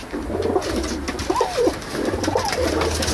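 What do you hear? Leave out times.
Pakistani teddy pigeons cooing, a run of low wavering coos.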